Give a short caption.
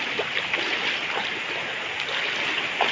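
Sea waves breaking and washing up on a beach.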